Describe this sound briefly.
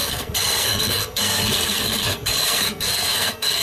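A wooden branch being worked by hand with an abrasive tool.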